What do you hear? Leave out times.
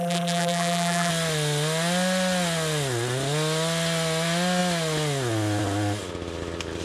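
Bilt Hard TNA-0006 58cc two-stroke chainsaw at full throttle cutting into a dead tree's trunk.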